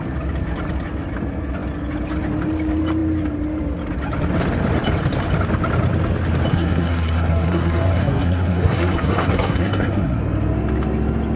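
Engine of an old Toyota Land Cruiser running steadily under way on a dirt track, heard from on board with tyre and road noise; it gets louder after about four seconds.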